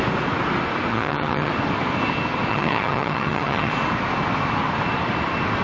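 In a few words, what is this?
jet engine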